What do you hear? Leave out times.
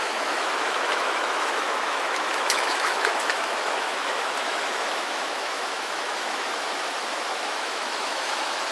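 Fast, broken river water rushing steadily over rocky riffles close by.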